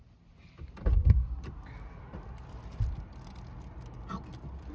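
Handling noise from someone shifting about inside a parked car: a couple of dull thumps about a second in, another about three seconds in, and small clicks over a faint steady hum.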